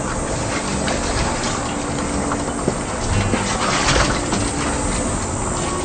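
Ford Bronco Raptor crawling slowly over a rocky trail: a low engine and drivetrain hum with occasional knocks and scrapes from the tires and suspension on rock.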